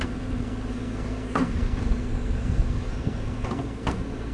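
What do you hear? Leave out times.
Caterpillar backhoe loader's diesel engine running steadily as the backhoe arm works. Its note dips briefly several times as it takes load, with scattered sharp clanks from the bucket and linkage.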